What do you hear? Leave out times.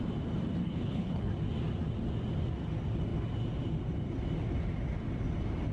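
Steady low rumble of a Shinkansen bullet train running, heard from inside the passenger car, with a faint thin high whine above it.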